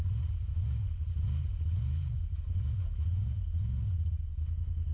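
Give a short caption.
Side-by-side UTV engine revving up and down again and again under load as the machine pushes through a deep muddy rut.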